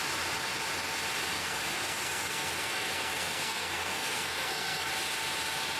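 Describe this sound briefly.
A Handley Page Victor K.2's four Rolls-Royce Conway turbofan engines running on the ground: a loud, steady jet roar with a high whine.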